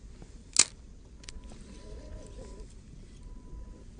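One sharp click about a second in, over a low steady rumble.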